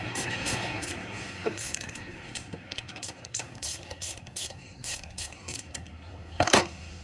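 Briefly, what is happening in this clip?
Socket ratchet wrench clicking in quick runs as the fuel rail bolts are worked loose, with a few louder metal knocks of tools against the engine.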